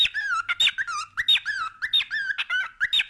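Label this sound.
cockatiel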